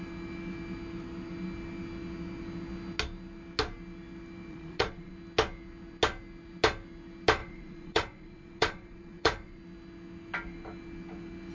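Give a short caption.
Hand hammer striking a hot steel axe head on an anvil.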